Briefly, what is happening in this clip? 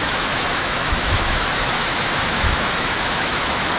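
Raindrops tapping irregularly on glass.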